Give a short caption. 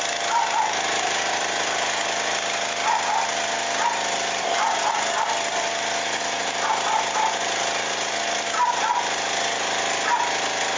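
Fire truck's engine and pump running steadily, with a loud even hiss and a steady whine, and short faint chirps now and then.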